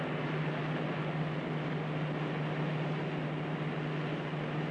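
Aircraft engine drone heard from the cockpit: a steady, unchanging low hum with a hiss over it.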